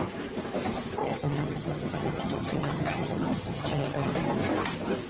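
A herd of spotted deer fawns jostling at a wooden bottle-feeding rack: irregular clattering and knocks, a few per second, over a steady rushing background.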